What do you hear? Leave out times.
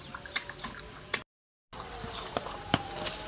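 Birds chirping over and over in quick, short, falling calls, with scattered light clicks and knocks.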